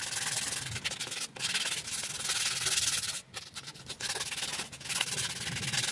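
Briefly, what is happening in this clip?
Sandpaper rubbed by hand over a small piece of laminated scrap wood, a bottle-opener body, in back-and-forth strokes.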